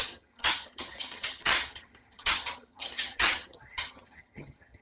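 Toy gun firing a quick, irregular run of sharp cracks, about ten shots in five seconds.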